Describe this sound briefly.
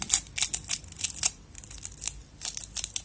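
Potato chips crunched and chewed close to the microphone.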